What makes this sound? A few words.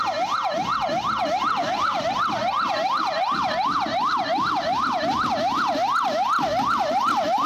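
siren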